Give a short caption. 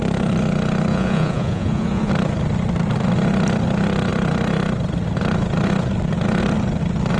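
Single-cylinder four-stroke Clone racing-kart engine running hard at fairly steady high revs, heard onboard the kart, with gusty wind noise on the microphone.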